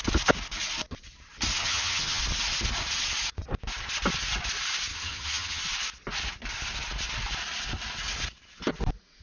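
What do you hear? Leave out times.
Sandpaper being rubbed by hand over painted motorcycle bodywork to scuff the old clear coat before respraying.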